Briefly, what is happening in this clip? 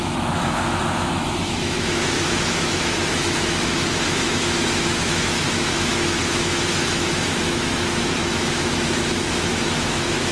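Fire truck's engine running steadily at a constant drone, powering its pump to feed the hose lines.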